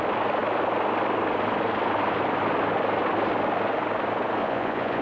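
Small float-equipped helicopter, its rotor and engine making a steady, even noise as it lifts off and climbs away.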